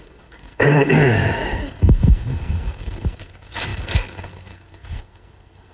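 A short sigh-like vocal sound about half a second in, then a few dull low thumps and scattered faint clicks.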